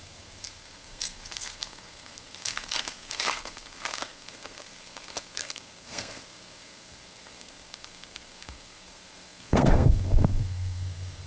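Trading-card pack wrappers and box packaging being torn open and crinkled, in scattered short bursts, then a louder sudden rustling thump about nine and a half seconds in.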